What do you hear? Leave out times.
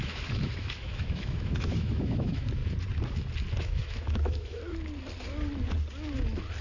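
Wind buffeting the camera microphone as a mountain bike rolls along a leaf-covered dirt singletrack, with frequent clicks and rattles from the bike jolting over bumps.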